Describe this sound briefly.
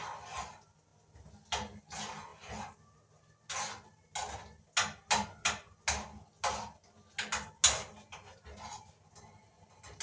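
Kitchen utensils and cookware knocking and clinking against pots and pans in irregular clusters.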